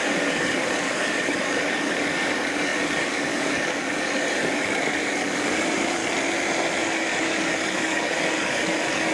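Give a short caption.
High-speed countertop blender running continuously, puréeing cooked potato, carrot and other vegetables with a little water into a thick, smooth sauce.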